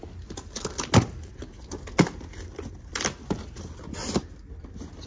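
Cardboard boxes being handled and opened: a run of irregular sharp knocks, with rustling and tearing of cardboard between them.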